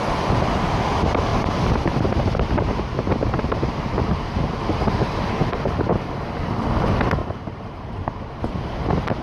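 Road noise inside a moving vehicle: a steady rumble and hiss with frequent small rattles and knocks, getting quieter and duller about seven seconds in.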